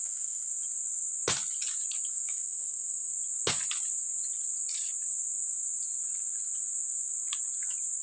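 A steady, high-pitched insect chorus, with two sharp knocks about a second and a half and nearly three and a half seconds in, from hands working at the base of a tree by a catfish hole.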